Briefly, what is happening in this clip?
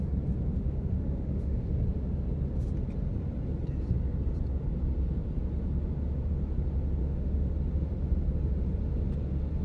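Steady low rumble inside a moving car's cabin: engine and tyres running on a wet road.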